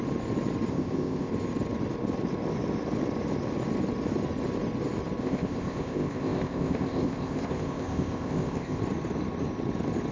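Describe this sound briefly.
Wind rushing over a helmet-mounted camera on a motorcycle at road speed, with the motorcycle's engine running steadily underneath and a faint steady whine.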